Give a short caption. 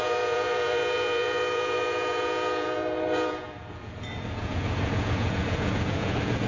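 Diesel locomotive horn of a GE B23-7 leading a GP9 blowing for a grade crossing.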